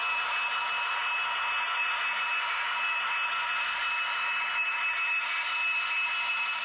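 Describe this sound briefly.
Model train running: a steady whir and hiss of metal wheels on rail and a small electric motor, with a thin high whine held throughout.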